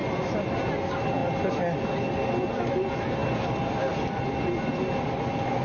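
Steady airliner cabin drone, a dense even rush with a couple of constant humming tones running under it, with indistinct voices murmuring over it.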